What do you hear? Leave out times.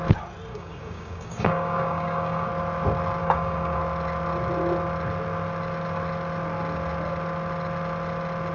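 Steady electrical hum made of several fixed tones.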